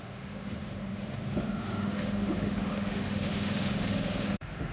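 A steady engine hum that slowly grows louder, then cuts off suddenly near the end.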